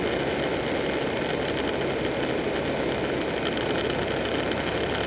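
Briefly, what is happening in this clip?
Buell 1125R's V-twin engine running steadily at cruising speed, mixed with a continuous rush of wind and road noise over the microphone.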